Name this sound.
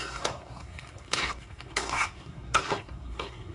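spatula stirring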